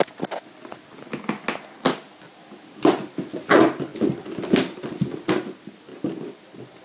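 A balloon being knocked and rubbed about, giving irregular soft taps and short squeaks, with the loudest hits a little after two and a half and three and a half seconds in.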